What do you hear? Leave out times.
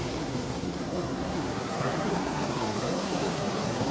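Ocean surf breaking and washing up a sandy beach.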